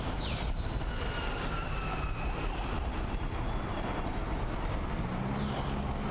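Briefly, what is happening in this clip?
Steady low rumble of nearby traffic.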